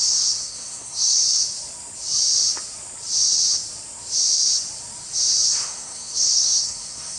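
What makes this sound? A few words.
insect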